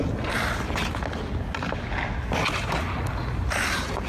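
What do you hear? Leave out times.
Hockey drill on ice.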